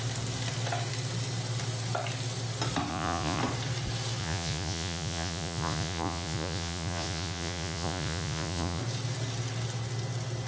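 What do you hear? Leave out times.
Carrot slices dropping into hot olive oil in a stainless-steel frying pan and sizzling steadily, with a spatula scraping and stirring them, over a low steady hum.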